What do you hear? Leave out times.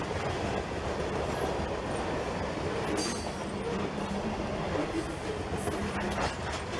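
Freight train of autorack and covered hopper cars rolling past at speed: a steady rumble and clatter of wheels over the rails.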